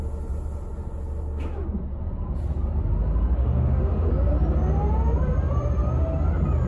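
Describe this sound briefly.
Inside a Van Hool newA360 city bus: the MAN D2866 diesel and ZF gearbox running, their whine falling as the bus slows.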